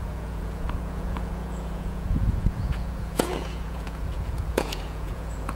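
Tennis ball struck by rackets twice, two sharp pops about a second and a half apart as a point gets under way, with faint ball bounces on the hard court before them.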